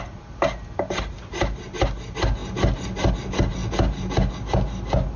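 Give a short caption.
Cleaver slicing shiitake mushrooms on a wooden cutting board.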